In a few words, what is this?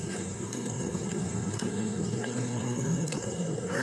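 ambience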